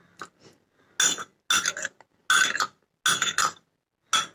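Metal spoon clinking and scraping against a ceramic mug while stirring sweet corn kernels: a run of short, irregular clinks, about one or two a second.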